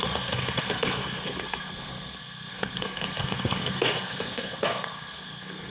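Computer keyboard keys being typed: scattered, faint key clicks, the sharpest about four seconds in.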